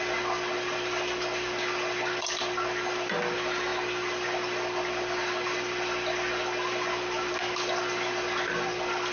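A red plastic ladle knocks a few times against the enamelled pot and the canning funnel while hot relish is spooned into jars, with faint liquid drips over a steady hum.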